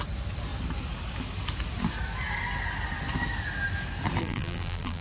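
Forest ambience: a steady high insect drone with light clicks and rustling in the leaf litter. A faint drawn-out animal call comes in the middle, and short low calls come near the end.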